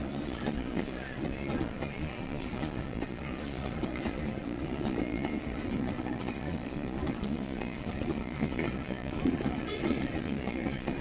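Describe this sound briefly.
Train of four-wheel wooden passenger carriages rolling past, wheels clicking over the rail joints over a steady rumble.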